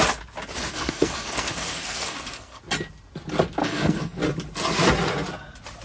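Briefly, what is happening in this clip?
Plastic sacks rustling and crinkling as they are grabbed and shifted about, in several bouts with a few short knocks.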